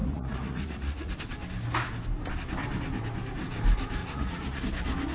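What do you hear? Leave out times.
A crayon rubbing quickly back and forth on drawing paper while colouring in a large area: a soft, steady, scratchy sound.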